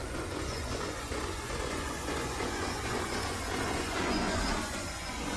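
Agricultural spray drone's rotors running with a steady hum, getting louder from about four seconds in as it comes close overhead.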